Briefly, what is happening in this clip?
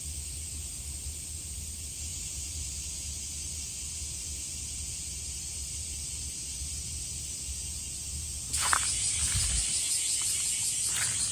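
Insects trilling in a steady, fast-pulsing chorus.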